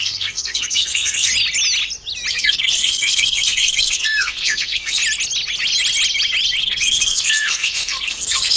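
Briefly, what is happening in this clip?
Bird-lure recording of many small songbirds chattering and chirping densely and without pause, mixed so it sounds like an agitated flock.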